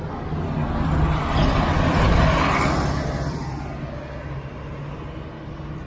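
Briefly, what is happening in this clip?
Street traffic: a steady low engine rumble.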